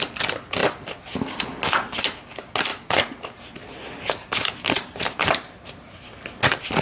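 A deck of tarot cards shuffled by hand: an irregular run of sharp card snaps and flutters, with a couple of short pauses.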